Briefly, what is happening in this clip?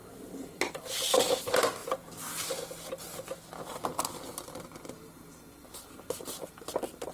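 Scissors cutting paper and cardstock, with the paper rustling as it is handled.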